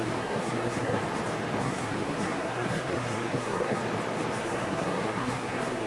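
Pencil writing on a sheet of paper: faint, short scratching strokes of small handwritten lettering.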